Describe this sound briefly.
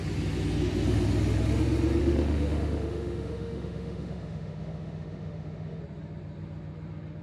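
An engine running with a steady low hum.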